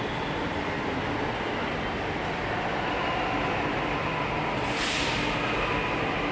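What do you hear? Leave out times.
Delhi Metro train moving along the platform at close range.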